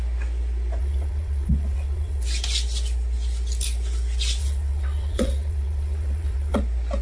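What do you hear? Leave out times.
Scattered light clicks, taps and rustles of plastic and glass oil bottles being handled and their caps worked.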